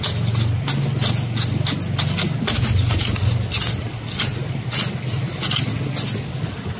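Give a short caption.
Dry straw mulch rustling while a machete blade scrapes and chops into the soil to dig a planting hole.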